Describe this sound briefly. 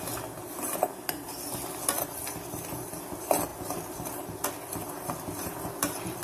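A metal spoon stirring a pan of bubbling dark syrup, scraping and clinking irregularly against the pan's bottom and sides.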